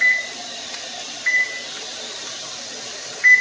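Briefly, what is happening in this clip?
Kitchen range's oven control panel beeping as its touch keys are pressed: five short beeps of one pitch at uneven intervals, the key-press confirmations while the oven is set to convection and turned up.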